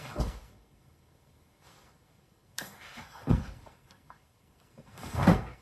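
Three dull thumps about a second and a half to two seconds apart, each louder than the one before, as a person bumps against a table and chair while slumping down out of sight.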